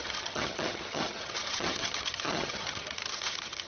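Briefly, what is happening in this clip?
Fireworks display.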